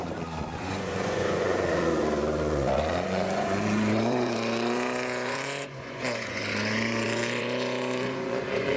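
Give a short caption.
Off-road 4x4's engine revving hard, its pitch falling and climbing again several times as the vehicle churns through mud and dirt. Crowd voices and shouts are mixed in.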